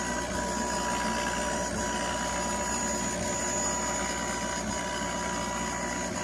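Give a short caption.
Full Spectrum MLE-40 CO2 laser engraver running during an engraving job: a steady machine hum with several high, unchanging whining tones, level throughout.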